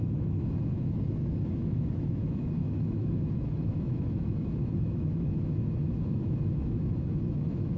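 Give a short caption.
Steady low rumble of jet engines and airflow heard inside a Boeing 777's cabin on final approach.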